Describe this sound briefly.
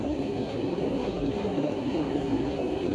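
Dirt bike engine running on a trail ride, its pitch wavering up and down as the throttle is worked.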